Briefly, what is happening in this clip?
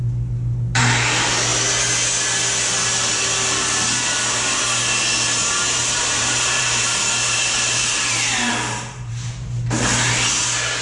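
Circular saw cutting treated plywood.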